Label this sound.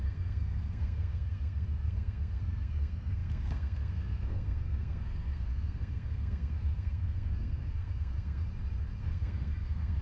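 toy car motor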